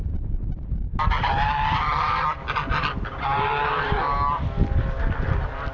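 Geese honking in several loud bursts, starting suddenly about a second in and dying down over the last second or so, over a low rumble of wind on the microphone.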